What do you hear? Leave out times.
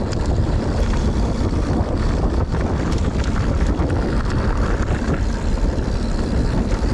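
Wind rushing over the action camera's microphone and the tyres of a Scott Ransom 910 mountain bike rumbling down a dirt trail at speed, with scattered light clicks and rattles from the bike over bumps.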